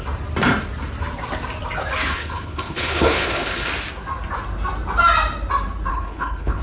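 Chickens clucking, with water splashed from a plastic dipper into a metal basin about three seconds in and a few knocks.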